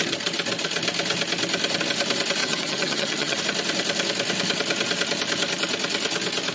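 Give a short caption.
A black domestic sewing machine stitching a seam in fabric.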